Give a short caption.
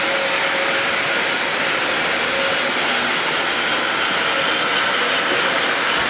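Steam hissing steadily from a BR Standard Class 9F 2-10-0 steam locomotive standing at a platform, escaping around its wheels and cab in a continuous rush with no chuffing.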